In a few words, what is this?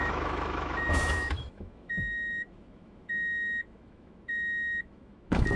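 reversing alarm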